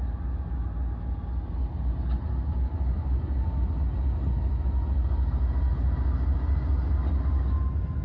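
A train locomotive running, a loud, steady low rumble.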